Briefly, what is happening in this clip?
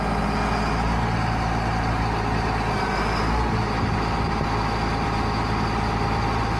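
Caterpillar 3126 inline-six turbo diesel of a Sterling L9000 truck running steadily while driving the IMT knuckle-boom crane's hydraulics through the PTO, with a steady whine over the engine.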